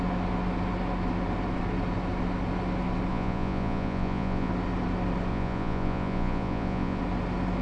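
John Deere tractor engine running steadily while parked, heard inside the cab as an even hum with a constant low tone.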